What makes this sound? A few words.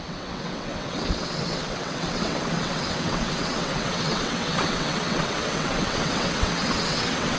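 waterfall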